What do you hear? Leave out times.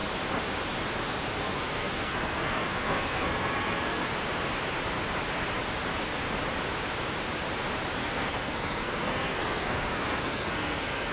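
Loud, steady wind rush over the onboard camera of an E-flite P-47D Razorback RC warbird in flight. A faint steady whine from its electric brushless motor and propeller sits beneath it.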